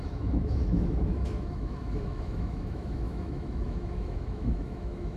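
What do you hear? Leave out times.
Running noise inside the passenger saloon of a Class 700 electric multiple unit at about 58 mph: a steady low rumble of the wheels on the rails and the carriage body.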